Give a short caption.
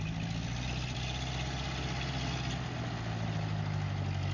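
1948 Ford 8N tractor's four-cylinder flathead engine running steadily at low speed while the tractor is driven.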